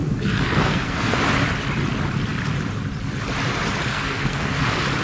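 Small waves washing in, a hiss that swells and fades every two or three seconds, over a low rumble of wind on the microphone and a faint steady low hum.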